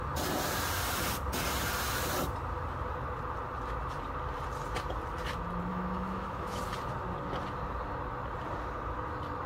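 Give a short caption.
Compressed-air spray gun laying clear coating onto a headlight lens at about 57 psi.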